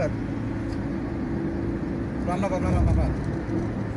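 Steady engine and road noise heard from inside a moving vehicle at highway speed, with brief bits of a voice just after the start and again around two and a half seconds in.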